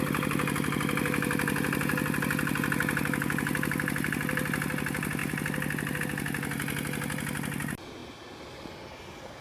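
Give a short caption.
Single-cylinder diesel engine of a Kubota two-wheel walking tractor running steadily under load as it pulls a tiller through mud.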